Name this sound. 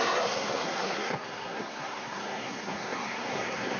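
water against hull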